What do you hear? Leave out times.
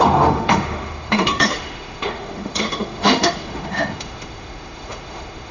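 Steel towbar brackets, bolts and washers clinking and knocking as they are handled and fitted against a van's chassis rail.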